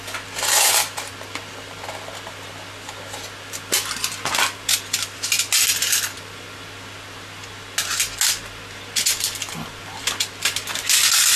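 Small hard parts clicking and clattering in a plastic parts tray as a hand rummages through it, in several short bursts with the busiest near the end. A faint steady low hum runs underneath.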